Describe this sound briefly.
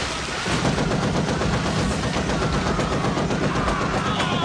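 Sustained rapid machine-gun fire from a helicopter gunship strafing the ground, over a steady low drone.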